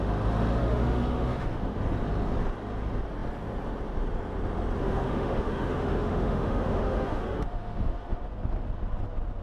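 Benelli TRK 502X's parallel-twin engine running while riding, mixed with a steady rush of wind noise on a helmet-mounted microphone. The higher rushing noise eases suddenly about seven and a half seconds in.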